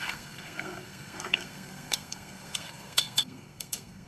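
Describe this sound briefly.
Wire spider strainer clinking sharply against the rim of a steel pot several times as battered fried cauliflower is lifted out of hot oil to drain, over a faint sizzle from the oil.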